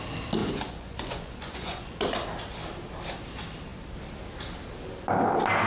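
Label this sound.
spoon on plate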